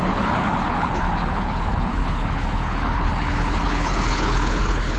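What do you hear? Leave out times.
City road traffic, with cars running along the street.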